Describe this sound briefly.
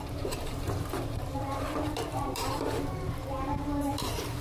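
Metal spoon stirring thick egg curry masala in a metal pot, scraping and clinking against the pot's sides at irregular intervals.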